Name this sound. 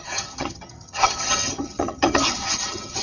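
spatula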